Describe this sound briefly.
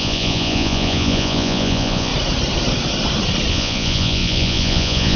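Outdoor roadside ambience.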